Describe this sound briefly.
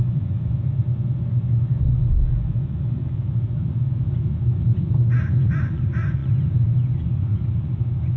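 Steady low rumble of wind buffeting an outdoor webcam microphone.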